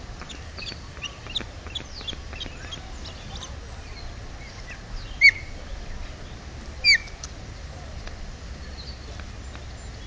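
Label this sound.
osprey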